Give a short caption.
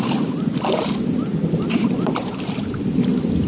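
Water splashing in short irregular bursts as a hooked pacu thrashes at the surface while being played on the line.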